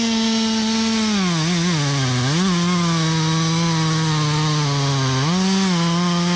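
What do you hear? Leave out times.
Chainsaw revving in three short throttle bursts.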